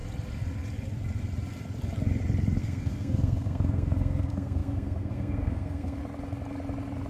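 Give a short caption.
Navy H-60 Seahawk helicopter approaching and flying low overhead.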